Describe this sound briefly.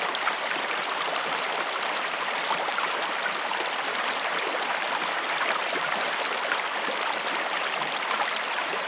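Steady, even running-water noise, with a few faint ticks now and then.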